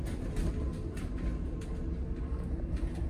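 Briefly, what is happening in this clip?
On board a BYD Alexander Dennis Enviro200EV battery-electric bus in motion: a steady low road rumble, with scattered rattles and knocks from the bus body.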